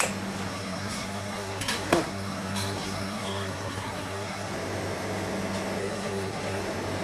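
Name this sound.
machine hum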